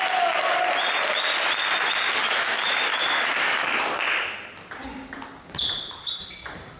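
Spectators clapping for a point just won, lasting about four seconds before fading out. Then a few sharp clicks of a table tennis ball off the bats and table as the next rally starts.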